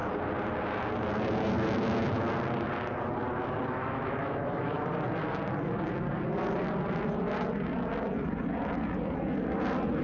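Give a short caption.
Loud jet noise from a Belgian F-16 fighter's turbofan engine flying a display pass, with a sweeping, phasing quality as the aircraft moves across the sky.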